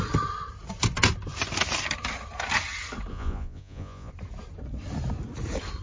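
Rummaging through clutter in a car: papers and plastic bags rustling, with irregular clicks and knocks as objects are moved about.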